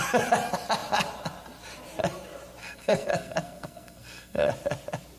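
A few people laughing in short bursts: a burst at the start, another about two and a half seconds in, and a smaller one near the end.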